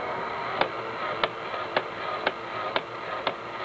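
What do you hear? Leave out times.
A battery-powered cat coin bank set off by cats' paws.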